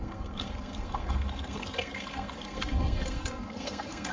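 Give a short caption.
Water trickling and dripping, with scattered small clicks and knocks.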